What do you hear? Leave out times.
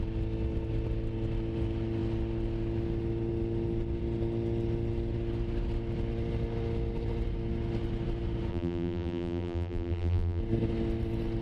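Sport motorcycle engine running steadily at cruising speed, with wind and road rush.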